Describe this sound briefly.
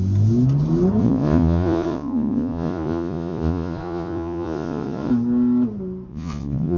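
BMW M3 G80's twin-turbo straight-six heard from inside the cabin.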